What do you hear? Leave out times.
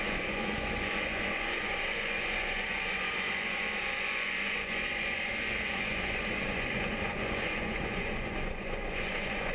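Dirt-track stock car's engine running hard under racing load, heard from inside the cockpit as a loud, steady drone. Its pitch rises and falls slowly as the car goes through the corners and down the straights.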